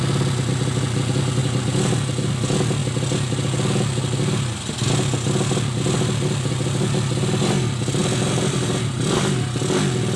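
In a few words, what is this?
motorcycle engine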